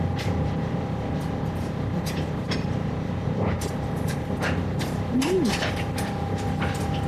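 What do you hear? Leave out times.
Restaurant room tone: a steady low hum with a faint steady high tone, and light clicks and knocks scattered throughout.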